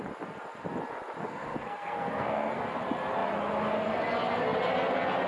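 Aircraft engine noise building steadily louder as a plane approaches, with a whining tone that glides slowly down in pitch.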